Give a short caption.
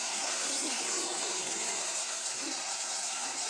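Agrowindo AGR-CH200B grass chopper, its motor-driven blades chopping elephant grass stalks fed in by hand: a loud, steady rushing noise.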